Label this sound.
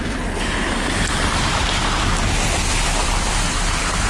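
wind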